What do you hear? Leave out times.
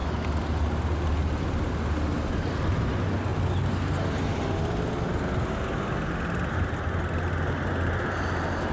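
Road traffic: cars passing on a city street over a steady low rumble.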